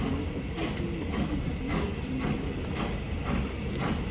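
Steam-hauled passenger train running slowly, heard from inside a carriage: a steady low rumble with a regular beat about twice a second.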